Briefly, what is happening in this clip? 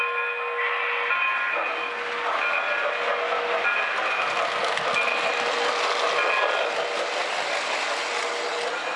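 Model train running on the layout track: wheels rumbling and clicking along the rails, getting louder as the cars pass close, with steady whistle-like tones sounding on and off.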